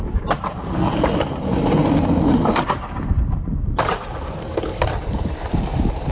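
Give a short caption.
Skateboard wheels rolling, broken by several sharp clacks of the board popping and landing.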